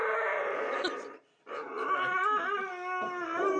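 Husky howling and 'talking' in two long drawn-out calls, the second wavering up and down in pitch, with a short break between them about one and a half seconds in.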